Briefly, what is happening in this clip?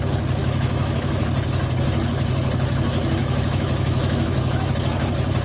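Drill team racing truck's engine idling steadily, with voices in the background.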